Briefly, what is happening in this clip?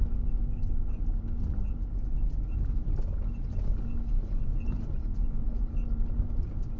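Car driving, heard from inside the cabin: steady engine and road rumble.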